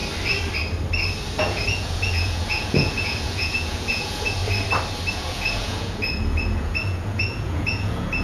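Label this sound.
animal chirp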